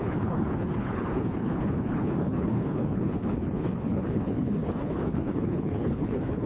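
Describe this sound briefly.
Car driving along the road: a steady, even rumble of tyre and road noise with engine hum, with no distinct events.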